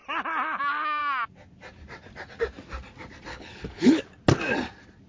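A man's excited wordless shouting and squealing laughter, high-pitched and gliding, breaking into quick panting bursts and a held yell. It stops suddenly about a second in. Faint scattered clicks follow, with a sharp knock near the end.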